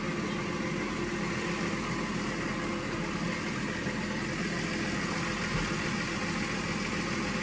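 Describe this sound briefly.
Tractor engine running steadily, heard from inside the closed cab as a constant drone with a low hum.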